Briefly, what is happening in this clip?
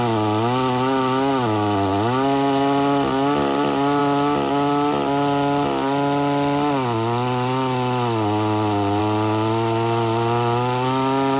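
Homelite Super XL-925 82cc two-stroke chainsaw, its governor blocked off.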